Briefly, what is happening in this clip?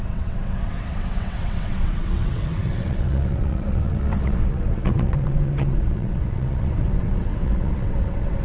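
Interior of a car driving on rain-wet streets: steady low road and engine rumble, with scattered light ticks and taps.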